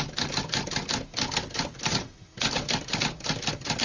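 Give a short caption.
Typewriter keys clacking in a rapid, irregular run of keystrokes.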